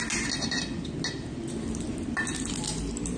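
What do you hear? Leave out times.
Fingers breaking apart the shell of a large curried prawn over a steel plate: clusters of sharp crackles and clicks, with light knocks against the plate.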